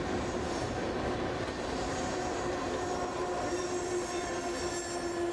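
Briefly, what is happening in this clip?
Freight cars of a long mixed freight train rolling past close by: a steady, loud noise of steel wheels on rail.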